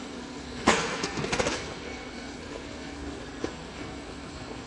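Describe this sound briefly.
Frozen-chicken conveyor and weighing line running: a steady machine hum with irregular sharp knocks and clatters, a couple of them louder, noisier bursts.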